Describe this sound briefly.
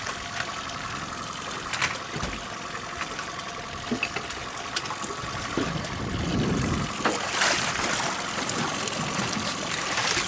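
Sea water sloshing and splashing against a small boat.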